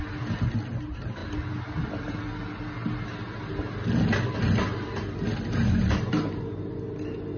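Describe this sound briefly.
Industrial sewing machine stitching an invisible zipper onto fabric, its motor humming steadily.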